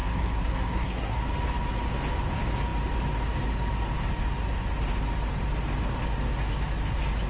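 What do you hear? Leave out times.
Short bus cruising at highway speed, heard from inside the cabin: a steady engine and road rumble with light rattling and clicking from the body, and a thin steady whine over it.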